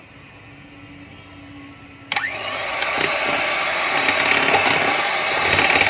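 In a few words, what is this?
hand mixer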